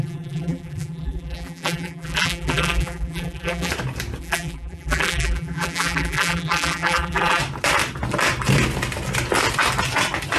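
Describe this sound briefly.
Clear plastic stretch-wrap being torn and pulled off a cardboard parcel: a long run of irregular crinkling and crackling.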